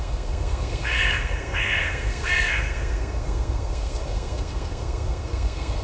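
A crow caws three times in quick succession, starting about a second in. Under it runs a steady low rumble of wind on the microphone.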